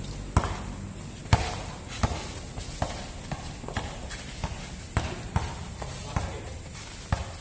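Basketball bouncing on a concrete court, sharp slaps at uneven intervals as it is dribbled, mixed with players' sandals scuffing and slapping on the concrete.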